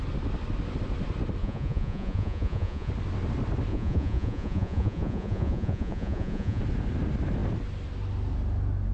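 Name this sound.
wind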